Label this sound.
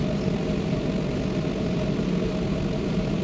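machine hum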